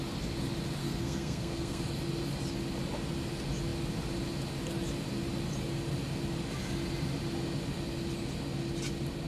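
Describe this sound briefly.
Cabin noise of an Airbus A321 taxiing before take-off: the jet engines running at low taxi power, a constant hum with a steady low drone, heard from inside the cabin.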